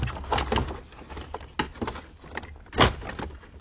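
Plastic dash trim panel handled and pressed into place around a Jeep Wrangler JK's steering column: a run of light clicks and knocks, with a louder knock about two and a half seconds in.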